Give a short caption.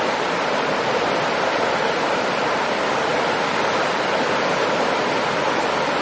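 Shallow river water running steadily over rocks, an even rushing noise.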